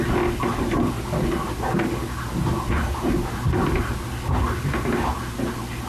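A series of muffled thumps and knocks, irregularly spaced about once or twice a second, over a steady low hum.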